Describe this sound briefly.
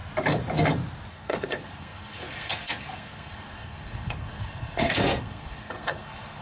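Steel carrier shaft being worked into a truck's 2-inch hitch receiver: a series of short metal scrapes and clunks.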